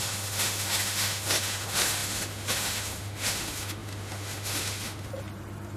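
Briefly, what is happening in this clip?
Plastic grocery bags rustling and crinkling in irregular bursts as items are taken out, over a steady low hum.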